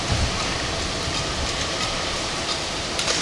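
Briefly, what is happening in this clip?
Badminton rally.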